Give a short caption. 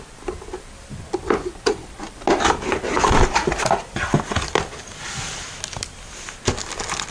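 Cardboard packaging box being handled and opened, with clear plastic wrap crinkling and rustling.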